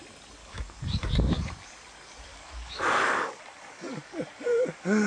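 A man defecating: a low rumble about a second in, a short breathy rush a little after the middle, then a run of strained vocal grunts and gasps near the end.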